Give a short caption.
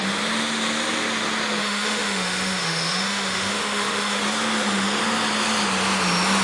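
Turbocharged diesel engine of a Farmall limited pro stock pulling tractor running at full throttle under load with a high turbo whistle, growing louder.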